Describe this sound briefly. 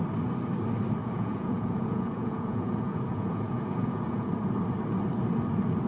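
Steady road noise inside a moving car: tyres and engine at cruising speed, heard through the cabin as an even, unchanging hum.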